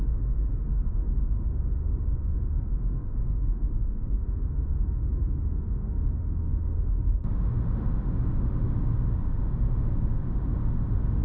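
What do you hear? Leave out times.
Interior cabin noise of a 1988 Mercedes 260E W124 (2.6-litre straight-six, automatic) cruising at steady speed: a steady drone heard from inside the car.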